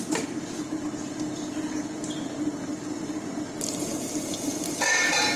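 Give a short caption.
Diced onions frying in hot oil in a nonstick pot, sizzling steadily while a wooden spatula stirs and scrapes them.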